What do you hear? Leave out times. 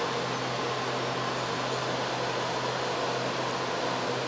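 Taiwan Railways EMU700 electric commuter train standing at the platform with its doors open, its air-conditioning and equipment fans running with a steady whir and a low hum.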